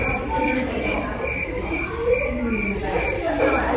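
A short, high-pitched chirp or beep repeated evenly about three times a second, stopping about three seconds in, with faint voices underneath.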